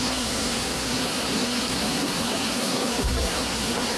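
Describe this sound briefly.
Vertical wind tunnel running at flying speed: a steady loud rush of air with a steady hum under it, broken by a few short low buffets of wind.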